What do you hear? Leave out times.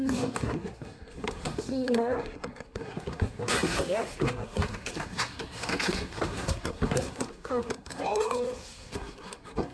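Voices talking and exclaiming over the scraping and rustling of a cardboard box being pried open by hand, its flaps and tabs pulled loose.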